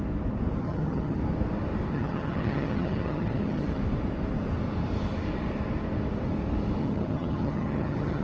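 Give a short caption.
Steady, unbroken distant engine drone with a constant low hum.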